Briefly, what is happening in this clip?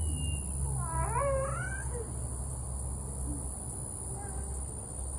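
A sleeping dog moaning.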